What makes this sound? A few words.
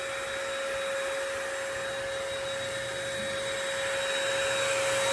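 motor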